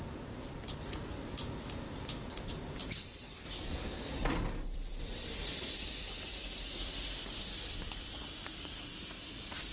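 Passenger door of an NS ICMm Koploper train opening after the door button is pressed: a run of sharp clicks, a thump about four and a half seconds in, then a loud steady hiss of air that carries on to the end.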